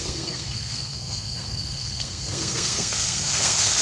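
Steady outdoor background noise: an even high hiss with a thin steady high tone over a low rumble, growing somewhat louder near the end.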